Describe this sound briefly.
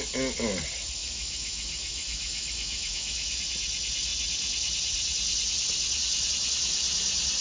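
A faint, steady insect chorus of crickets or similar insects chirring, with a low background hum.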